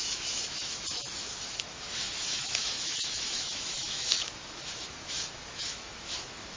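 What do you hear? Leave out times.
Repeated short rubbing strokes across watercolour-wet journal paper, coming irregularly.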